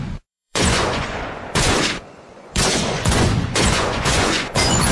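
Bursts of rapid gunfire, heard as a series of sharply cut stretches about a second long that run together into one continuous volley from about four and a half seconds in, when short high beeping notes join in.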